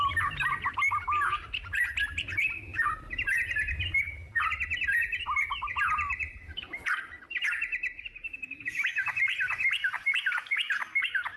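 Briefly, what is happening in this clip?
Yellow-vented bulbuls (trucukan) chattering and singing over one another in quick bubbly phrases and fast runs of repeated notes.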